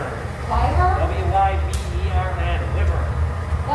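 Low, steady rumble of a glassblowing hot shop's gas-fired furnaces, growing louder about a second in, with people talking over it and a single brief click near the middle.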